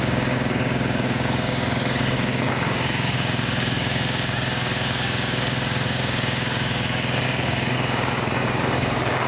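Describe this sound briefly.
Snowmobile engine running steadily under way, a constant even drone with a rushing hiss over it.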